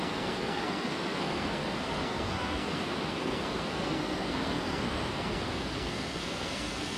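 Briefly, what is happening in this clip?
Waterfall pouring into a pool.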